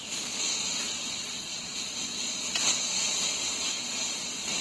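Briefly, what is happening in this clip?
Colour smoke grenades hissing steadily as they burn and pour out smoke.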